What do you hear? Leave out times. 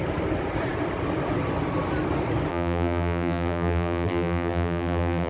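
Steady rush of Horseshoe Falls at Niagara: the continuous noise of a huge volume of falling water, even and unbroken.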